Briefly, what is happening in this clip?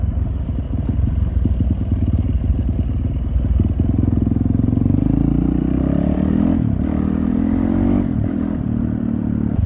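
Dirt bike engine under way on a sealed road, repeatedly revving up and easing off so its pitch rises and falls.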